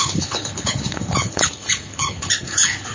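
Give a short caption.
Squeaky toddler shoes squeaking in quick, irregular chirps as a small child walks across a tiled rooftop.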